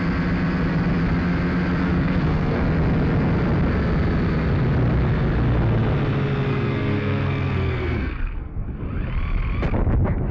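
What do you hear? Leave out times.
Syma X5C-1 quadcopter's motors and propellers buzzing loudly, heard through its own onboard camera with air rushing past.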